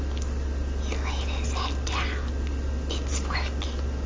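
A woman whispering softly, with no voiced pitch, over a steady low hum.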